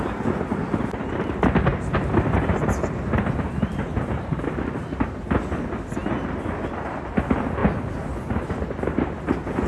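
Large fireworks display going off: a continuous low rumble of booms with many sharp bangs scattered through it.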